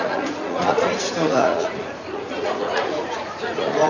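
Chatter of several people talking and calling out at once, the players and onlookers of a small-sided football game, with no single voice standing out.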